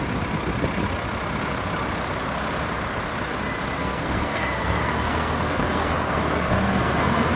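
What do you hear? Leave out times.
Cars, a small flatbed truck and a UAZ off-roader driving one after another through a potholed crossroads: engines and tyres passing, with a steady rumble.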